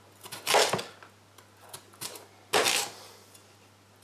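Kitchen knife cutting down through a peeled potato onto a plastic chopping board: two sharp knocks, about a second in and near three seconds, with lighter taps between.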